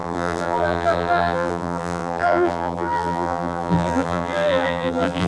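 Men's voices calling and chattering across the football pitch, with two sharp knocks about three and a half and five seconds in.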